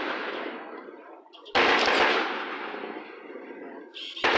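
Aerial fireworks shells bursting: a loud bang with a few quick cracks about two seconds in, dying away in a long rolling echo, then another bang and crackle near the end.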